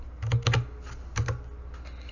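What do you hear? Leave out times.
Typing on a computer keyboard: scattered keystrokes.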